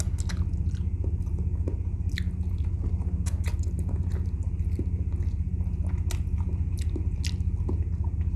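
Close-up eating sounds of a man biting and chewing meat off boiled goat feet held in his fingers: irregular wet smacks and clicks of lips and teeth. A steady low hum runs underneath.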